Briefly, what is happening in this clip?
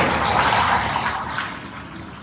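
Steady high-pitched buzzing of insects in the background, with dry leaves rustling and a few soft clicks as animals move about.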